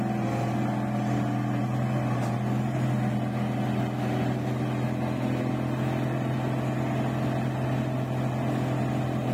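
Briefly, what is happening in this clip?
Rice combine harvester running at work: a loud, steady drone of its engine and threshing machinery.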